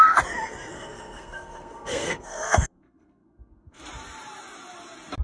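A cat hissing, two sharp hisses in the first three seconds. After a short dead gap, a steady low rumble starts near the end.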